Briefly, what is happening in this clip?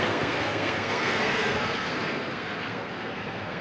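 Boeing 787 Dreamliner airliner's jet engines on final approach with gear down, passing low.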